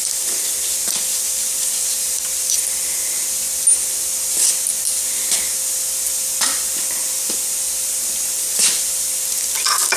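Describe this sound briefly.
Scattered light metallic clicks and clinks as gloved hands work the starter gears and chain off the crankshaft end of a Honda CB450 engine.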